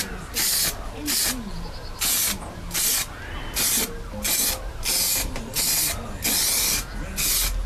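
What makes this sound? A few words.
spray can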